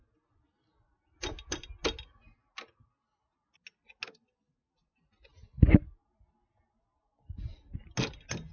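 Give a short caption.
Hand tools clicking and clinking on the metal of an ATV's rear wheel hub as pliers work a cotter pin out of the axle nut.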